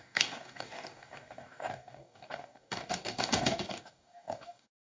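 A small paper sachet of vanilla torn open and shaken into a saucepan: crinkling and tearing paper with small clicks, busiest about three seconds in. The sound cuts off abruptly near the end.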